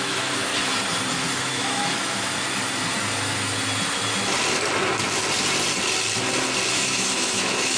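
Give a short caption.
Bench belt sander running and grinding the zinc coating off a bolt and its nuts held against the belt.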